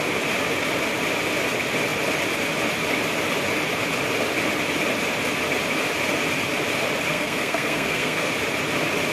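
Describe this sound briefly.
Heavy rain falling steadily onto a corrugated metal carport roof, an even hiss with no break.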